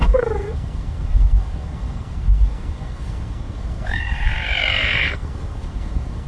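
Caracal meowing twice: a short call falling in pitch about half a second in, then a longer one of about a second that rises and falls, near the middle. Two low thumps on the microphone come between the calls.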